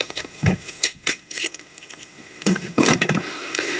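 Insulated diagonal side cutters snipping and cracking through the plastic hub of a computer cooling fan: a series of sharp clicks and snaps, the two loudest just after a second in, with softer crunching and handling noise after.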